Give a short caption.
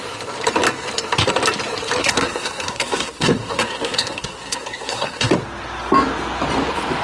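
A manual chain hoist and a steel rail being handled.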